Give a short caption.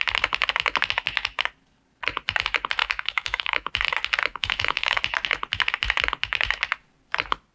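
Fast continuous typing on lubed and filmed Tecsee Blue Balloon mechanical switches in a Mr. Suit 80 keyboard with a PC plate, full foam and GMK keycaps: a dense stream of keystroke clacks. The stream breaks off briefly a few times.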